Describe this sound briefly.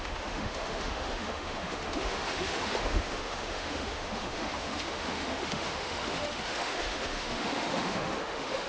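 Fast, high river water rushing and splashing around the wader.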